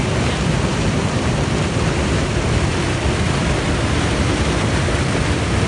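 Loud, steady rush of falling water, an even noise with no pitch or rhythm.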